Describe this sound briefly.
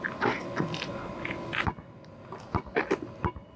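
A basketball being dribbled on an asphalt court.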